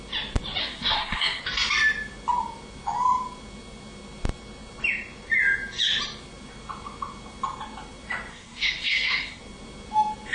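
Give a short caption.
African grey parrot calling in bursts of short whistles and chirps, several sliding in pitch, with a few sharp clicks between the bursts.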